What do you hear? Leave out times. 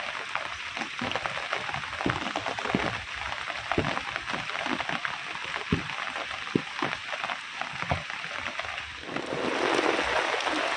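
Heavy rain falling.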